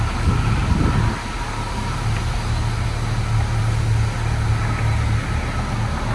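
Steady low mechanical drone inside a touchless automatic car wash bay: a constant low hum under an even hiss.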